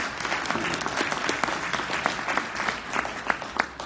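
Audience applauding, a dense patter of many hands with a few louder claps close by. It dies away near the end.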